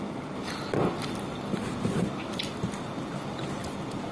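A drinking glass set down on a table with one sharp clunk about a second in, followed by a few softer clicks and the squishy sounds of food being handled and eaten by hand.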